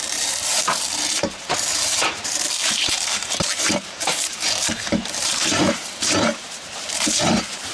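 Fresh wild bamboo shoots being cut up with a knife on a chopping board: an irregular run of sharp crunching chops with crackle between them.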